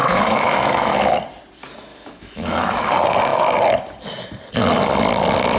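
An American bully dog growling in play with a plush toy in its mouth: three drawn-out low growls with short pauses between.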